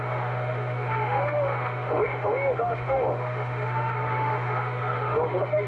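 Indistinct background voices and arena sound on an AM radio broadcast of an ice hockey game, over a steady low hum.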